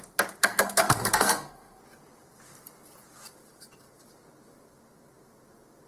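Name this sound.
circuit board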